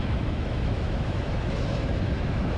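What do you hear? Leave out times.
Electric go-kart driven at speed: steady, loud rushing of wind over the microphone and tyre noise on asphalt.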